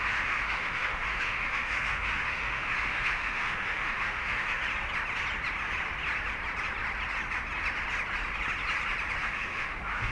Vrouwvlietpad, Mechelen, België - Kauwtjes Dijkstein
Thousands of jackdaws in the trees of castle domain Dijkstein
Mechelen, Belgium, 19 January 2019, 17:23